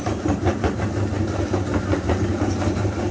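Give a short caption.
Electric meat grinder running steadily, its motor humming under a fast, even rattle as it crushes sticks of chalk into powder.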